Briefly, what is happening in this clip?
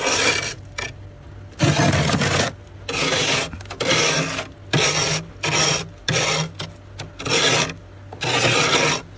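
A spoon scraping thick built-up frost off a freezer's ceiling, in quick repeated strokes with short gaps between them.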